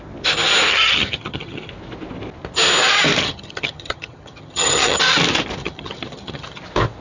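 Cordless drill driving screws to fasten casters to a plywood base, in three short bursts about two seconds apart, each with a high motor whine. A few knocks near the end.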